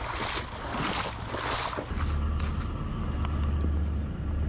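Boots wading through a shallow rocky creek, splashing with each step, about two steps a second. After about two seconds this gives way to a steady low drone from a river towboat's diesel engines.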